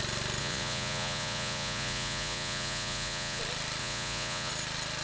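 Webb cylinder lawnmower's small petrol engine running steadily just after being started, an even, unchanging beat.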